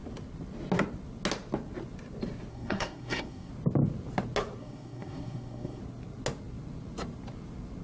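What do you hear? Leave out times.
Plastic dashboard end cover of a Mercedes W210 E-Class being pried off with a flat tool: a series of sharp clicks and snaps as its retaining clips let go.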